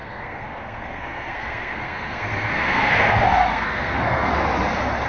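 Road traffic passing close by: tyre and engine noise swells to a peak about three seconds in, comes up again a little later, then fades.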